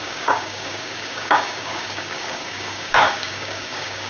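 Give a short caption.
Floured chicken pieces deep-frying in a small saucepan of hot oil: a steady sizzling hiss, broken by a handful of sharp clicks.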